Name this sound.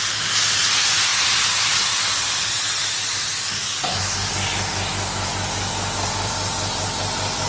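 spray gun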